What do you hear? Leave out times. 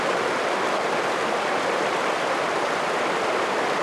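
Shallow rocky mountain creek flowing over cobbles and small riffles, a steady rushing water sound.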